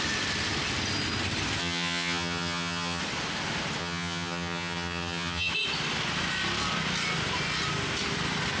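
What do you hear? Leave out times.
Steady street traffic of motorbikes and cars passing, a continuous engine hum and road noise.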